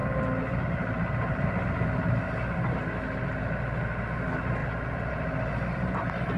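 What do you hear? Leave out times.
SDLG crawler excavator's diesel engine running steadily while it digs in wet mud, with a few sharp knocks from the machine.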